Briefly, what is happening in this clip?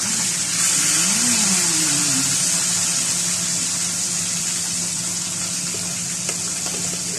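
Whole Zubaidi (silver pomfret) frying in a pan of hot oil.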